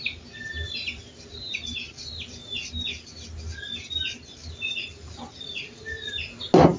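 Small birds chirping in the background: a steady scatter of short, high, downward-sliding chirps. A single sharp knock sounds near the end.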